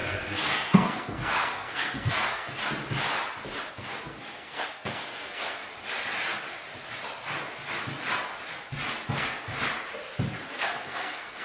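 Grout float scraping and rubbing over travertine floor tiles in short, repeated strokes, packing sanded grout into the joints, with a few dull knocks in between.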